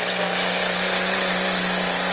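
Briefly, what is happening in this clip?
Diesel pickup truck engines at full throttle pulling a weight-transfer sled.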